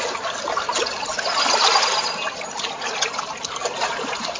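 Small waves lapping and trickling against the lakeshore, a soft, even splashing.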